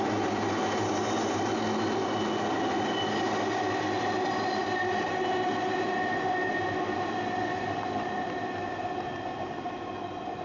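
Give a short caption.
A 185-series electric train running through a station at speed: loud running noise with a steady motor hum whose tones slowly fall in pitch as it fades.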